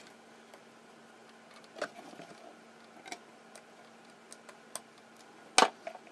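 Small screwdriver working the screws on a Columbia GP-17 record player's mechanism plate: scattered light clicks and taps, with one sharper knock about five and a half seconds in, over a faint steady hum.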